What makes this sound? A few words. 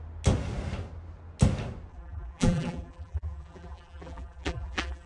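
flame machine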